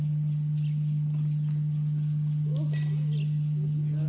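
A steady low hum, with faint, short bird chirps over it and one brief, clearer call about three seconds in.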